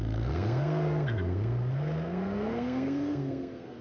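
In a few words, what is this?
car engine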